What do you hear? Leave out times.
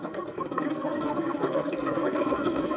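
Scuba diver breathing underwater through a regulator.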